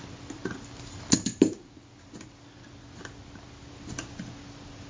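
Sharp metallic clicks of pliers gripping and shifting on a Kodak Retina Reflex IV's seized meter-setting button, which still won't turn. A cluster of three louder clicks comes about one and a half seconds in, with scattered lighter ticks before and after, over a faint steady hum.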